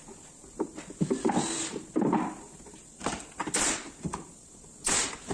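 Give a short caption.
Wooden pallet boards knocking and clattering against each other and against a wooden box frame as they are handled and fitted: a long series of sharp wooden knocks, some in quick runs of three or four.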